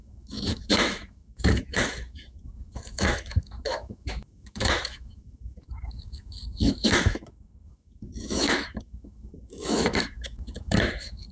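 Kitchen knife slicing through a fresh bamboo shoot into rounds on a wooden chopping board. Each cut is a short, crisp crunch, coming at an uneven pace of about one a second, some in quick pairs.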